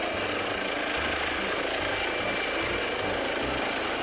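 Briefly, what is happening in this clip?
Eurocopter EC135 air ambulance helicopter lifting off: a steady turbine whine over the low beat of the main rotor blades.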